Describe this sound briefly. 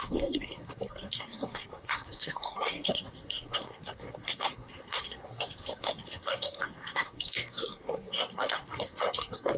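Close-miked eating sounds: wet chewing, lip smacks and sharp mouth clicks while biting into curried chicken and rice eaten by hand. The clicks come irregularly throughout.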